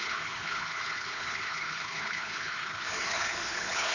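Cordless drill running at speed, drilling a pilot hole into the truck bed's sheet metal. About two and a half seconds in, the steady whine turns louder, into a wavering squeal as the bit cuts into the metal.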